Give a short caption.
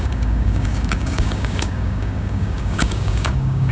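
Trading cards being handled one at a time.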